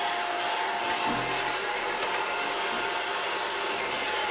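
Handheld hair dryer running steadily, blowing a constant rush of air.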